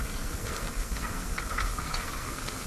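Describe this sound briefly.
Sea water lapping and splashing around a small wooden outrigger canoe as a fishing net is hauled in over the side by hand.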